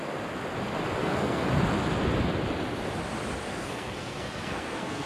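Sea waves surging and breaking against rocks close below, a steady wash of surf that swells about one and a half seconds in.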